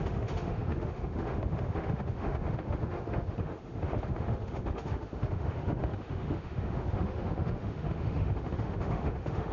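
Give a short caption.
Wind buffeting the microphone held out of a moving passenger train, over the steady rumble of the coaches running along the track. The wind noise comes and goes in gusts.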